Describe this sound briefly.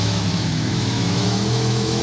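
Monster truck engines running hard and revving during a race, their pitch repeatedly climbing and dropping as the drivers get on and off the throttle.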